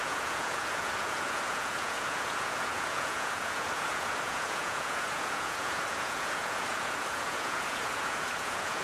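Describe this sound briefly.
Tropical forest ambience across several cuts.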